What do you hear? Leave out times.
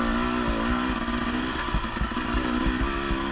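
Husqvarna TE 300 two-stroke dirt bike engine, heard from the rider's seat, revving up and down over and over as the throttle is worked along tight singletrack.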